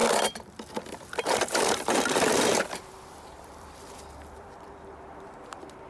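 Die-cast toy cars scraping and clattering against each other and a plastic tub as a hand rummages through them, in uneven bursts for about three seconds, then stopping.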